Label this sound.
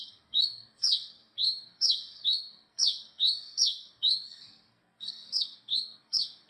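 sunbird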